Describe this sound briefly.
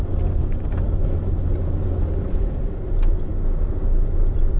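Volvo truck's diesel engine running steadily while the rig is under way, heard from inside the cab as a deep rumble.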